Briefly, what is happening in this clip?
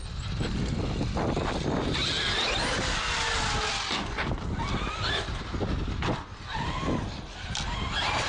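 Traxxas X-Maxx electric RC monster truck's brushless motor whining up and down in pitch, again and again, as it accelerates and slows. Heavy wind rumble on the microphone runs underneath.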